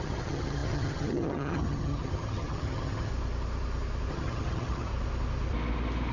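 Diesel dump truck engine running as the truck moves slowly along a gravel drive, with a brief louder swell about a second in.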